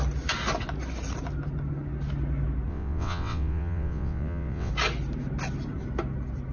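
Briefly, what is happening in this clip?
Handling noises from a small padded nylon camera case.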